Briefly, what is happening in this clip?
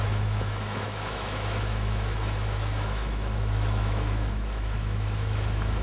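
Wind buffeting the microphone as a heavy low rumble that swells and fades, over a steady hiss of breaking surf.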